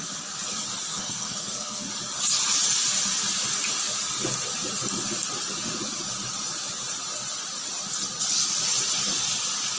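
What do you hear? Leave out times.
Palm-fruit fritter batter deep-frying in hot oil in a kadai: a steady sizzling hiss that swells several times as more batter goes into the oil.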